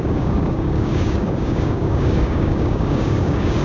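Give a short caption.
Small open motorboat running at speed: a steady engine drone under wind buffeting the microphone and the rushing of the hull and spray through the water.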